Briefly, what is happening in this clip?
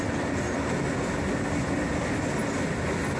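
Freight train of open-top steel wagons rolling past close by, a steady rumble and clatter of wheels on the rails.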